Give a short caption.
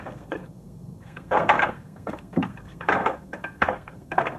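Wooden boards knocking and scraping as they are handled: about ten irregular clattering knocks and short scrapes.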